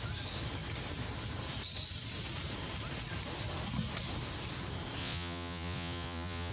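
Insects shrilling with a steady high-pitched drone, with a short louder burst of buzzing about one and a half seconds in.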